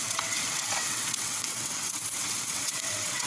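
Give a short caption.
Onion, garlic, dried red chillies and freshly added curry leaves frying in hot oil in a small steel saucepan: a steady sizzle with a few faint pops.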